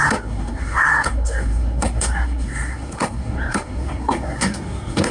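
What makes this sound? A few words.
knife chopping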